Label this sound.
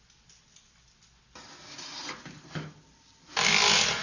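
hand mixer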